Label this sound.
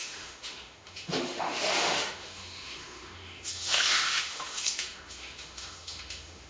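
water splash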